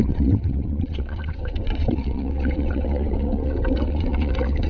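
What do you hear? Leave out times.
Gold suction dredge heard underwater at the nozzle: a steady low drone from the dredge, with water and gravel rushing and rattling into the suction intake.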